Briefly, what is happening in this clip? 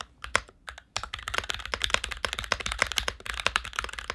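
Typing test on an NK65 Entry Edition mechanical keyboard fitted with Ctrl-T Deep Sea keycaps.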